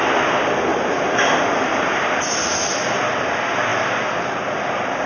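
Food-processing machinery running in a workshop: a steady rushing noise, with a brief louder hiss about one and a half seconds in and again for about half a second around the middle.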